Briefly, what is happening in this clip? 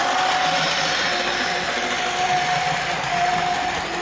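Hornby OO gauge Pacer twin-car railbus model running on its track, its small electric motor giving a steady whine over the rattle of wheels on the rails.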